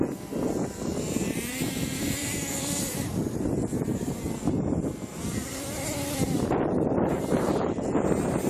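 Radio-controlled monster truck's motor revving up and down in bursts as the truck drives across loose sand and up a sand pile, with wind rumbling on the microphone.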